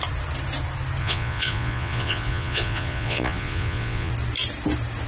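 Hand-handling sounds: scattered light clicks and taps, about eight in all, from working the RV's winterizing bypass valve and antifreeze siphon hose, over a steady low hum.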